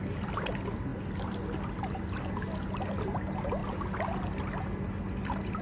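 Shallow river water sloshing and splashing around a person wading and reaching into the water, with scattered small splashes and a louder splash near the end.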